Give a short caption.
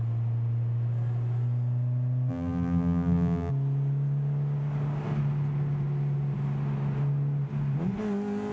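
Car engine running under way, heard from inside the cabin: its note slowly rises in pitch, steps up and later drops back.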